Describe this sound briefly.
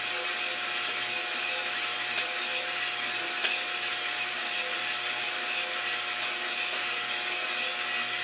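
Iroaster 600 coffee roaster running mid-roast: a steady whir of its fan and drum motor with beans tumbling inside.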